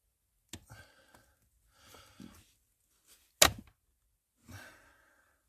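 Pliers working the hood-release cable under a Skoda Superb II's dashboard: rustling and handling noise, then one sharp, loud metallic snap about three and a half seconds in. A man's sigh follows near the end.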